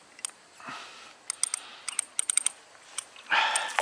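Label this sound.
fishing reel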